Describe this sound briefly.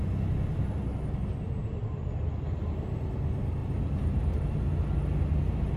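Heavy goods vehicle driving at a steady speed, heard from inside the cab: a constant low engine and road rumble.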